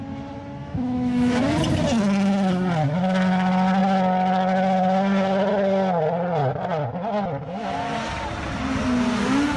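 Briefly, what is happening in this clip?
Rally cars with turbocharged four-cylinder engines driven flat out on gravel stages, one car after another.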